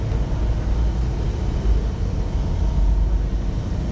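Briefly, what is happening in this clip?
Steady low rumble of movement through a large store, typical of a camera being carried or a shopping trolley rolling over a hard floor, with a faint steady hum underneath.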